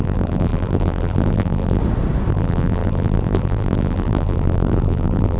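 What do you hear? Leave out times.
Steady low rumble of wind buffeting the microphone of a camera mounted outside a semi truck moving at highway speed, with road noise from the truck underneath.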